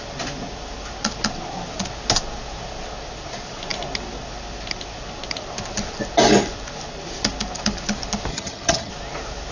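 Computer keyboard keystrokes and mouse clicks, scattered single taps rather than a steady run. One louder, short noise about six seconds in.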